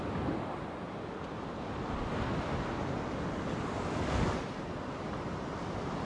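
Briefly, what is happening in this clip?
Ocean surf breaking and washing up a beach: a steady rush of waves, with wind on the microphone and a few brief thumps.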